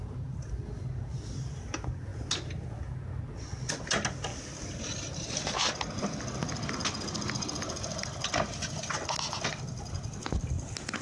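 Steel wheels of a 5-inch gauge miniature railway train rolling slowly past on its track: a steady low rumble with sharp, irregular clicks and clacks as the wheelsets pass over the rails.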